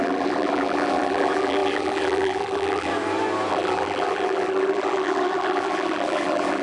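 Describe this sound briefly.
A pack of dwarf race cars running together on a dirt oval, their small motorcycle-type engines blending into one continuous drone whose pitch rises and falls as the cars go through the turns.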